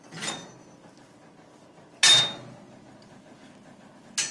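Freshly plasma-cut steel plate clanking as it is handled on the plasma table's metal slats: a soft clink about half a second in, one loud ringing clank a little after two seconds, and a sharper clink near the end.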